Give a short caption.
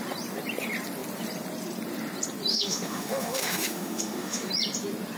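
Several birds chirping and calling, with short high chirps and a few lower curved calls scattered over a steady background hiss.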